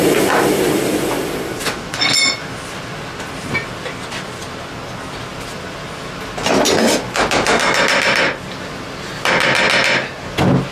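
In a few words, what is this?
forge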